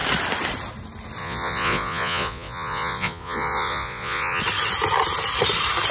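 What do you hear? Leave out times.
Dry leaf litter rustling and crunching steadily, with a few sharp clicks.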